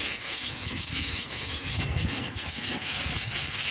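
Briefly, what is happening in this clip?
Hand sanding a 2016 Toyota Camry's plastic headlight lens with a hand-held sanding disc: quick back-and-forth strokes make a continuous scratchy rasp.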